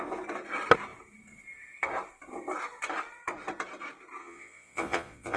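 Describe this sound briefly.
Metal slotted spoon stirring thick masala in a metal pot, scraping and knocking against the pot's sides and base.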